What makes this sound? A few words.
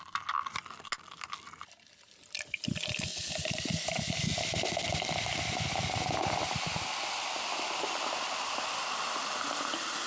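soda pour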